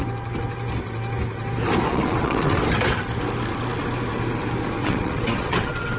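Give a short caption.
Peterbilt 520 automated side-loader garbage truck running while its hydraulic arm lifts a recycling cart, tips it over the hopper and sets it back down, with repeated knocks and clatter from the cart and arm.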